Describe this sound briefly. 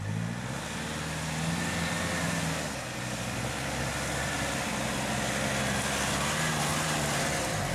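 A four-wheel-drive ute's engine revving up and down under load as it climbs a steep dirt track.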